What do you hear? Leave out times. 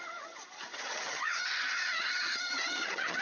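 Children shrieking and squealing while sliding down snow on a plastic saucer sled.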